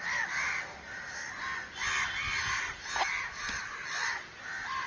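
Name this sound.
crow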